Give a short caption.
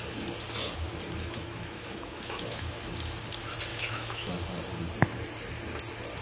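Insect chirping.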